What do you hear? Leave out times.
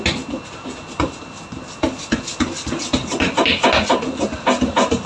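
Hands working makrout dough.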